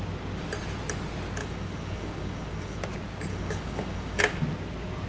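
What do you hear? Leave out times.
Metal spoon and fork clinking and scraping against a ceramic plate: a handful of scattered clicks.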